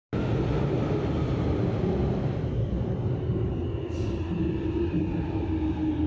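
A London Underground Jubilee line train pulling into the platform and slowing: a steady rumble of wheels and running gear with a motor whine that falls slowly in pitch as it brakes. A short hiss about three and a half seconds in.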